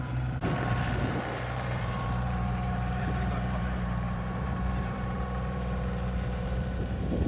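Compact tractor with a front loader, its engine running steadily as it drives through the snow. The sound drops a little near the end as the tractor pulls away.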